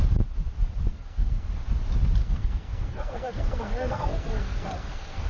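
Wind buffeting the camera microphone: a rough, low rumble throughout. A voice speaks briefly in the middle.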